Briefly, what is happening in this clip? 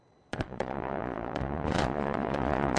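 Explosive charges going off in the controlled implosion of a domed stadium.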